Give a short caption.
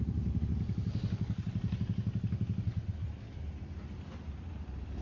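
Small motorcycle engines running at low revs close by.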